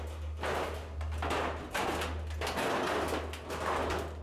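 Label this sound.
footsteps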